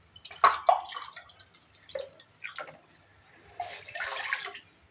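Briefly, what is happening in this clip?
Kitchen handling of a steel saucepan: sharp clinks and knocks of metal, and water poured from a plastic mug into the pan in several splashing pours.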